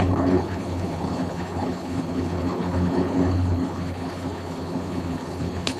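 Steady mechanical hum, with a short click just after the start and a sharp metallic click about six seconds in as long-nose pliers work at the sealing washer on a motorbike spark plug.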